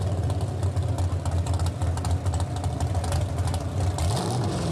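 Nissan Skyline "Hakosuka" drag car's engine idling loud and lumpy on open exhaust, with a brief rev about four seconds in.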